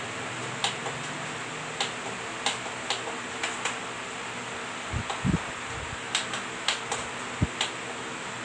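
Light clicks and a few dull knocks, irregularly spaced, from a small CCTV camera being handled and turned in the hand, over a steady low hum.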